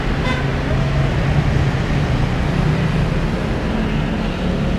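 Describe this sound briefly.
Road traffic.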